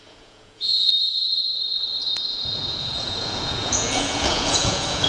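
A referee's whistle blown in one long, steady blast starting about half a second in, followed from about two and a half seconds in by louder general noise from the court.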